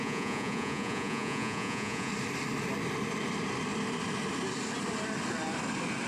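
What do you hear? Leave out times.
Small twin turbine jet engines of a radio-controlled A-10 Thunderbolt model running on the ground.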